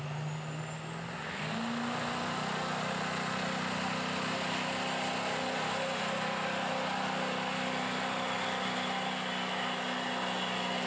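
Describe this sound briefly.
Modified Ford Super Duty diesel pickup pulling a weight-transfer sled.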